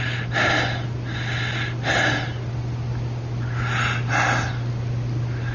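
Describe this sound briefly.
A man breathing heavily through his mouth.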